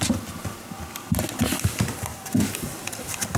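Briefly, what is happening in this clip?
A kitten scampering and pouncing on tatami mats: irregular taps, scuffs and rustles in short flurries, with brief pauses between them.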